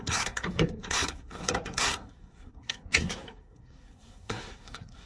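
Plastic evaporative (EVAP) canister box being worked loose by hand from under a pickup: an irregular run of scraping, rattling and knocking of plastic against its mount, with one sharp click about two and a half seconds in.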